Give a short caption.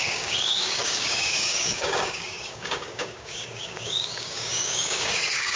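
Electric radio-controlled cars racing on concrete: their motors give a high-pitched whine that rises and falls in pitch with the throttle, several cars overlapping.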